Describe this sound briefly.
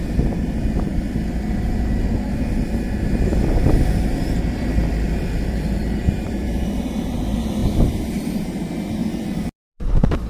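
Diesel engines of a Tata Hitachi hydraulic excavator and a tipper truck running steadily while soil is loaded.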